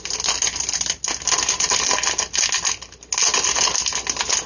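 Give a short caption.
Foil football-card pack wrapper being crinkled and torn open by hand, a run of crackling rustles broken by a few short pauses.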